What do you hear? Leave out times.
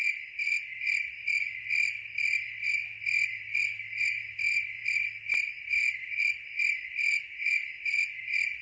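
Cricket chirping steadily.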